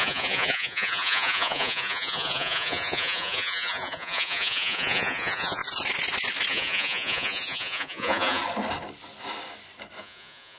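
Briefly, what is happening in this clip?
Diagonal side cutters snip a nylon cable tie with a sharp click.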